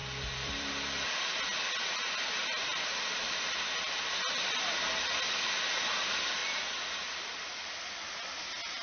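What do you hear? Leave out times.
FS 740 steam locomotive blowing off steam.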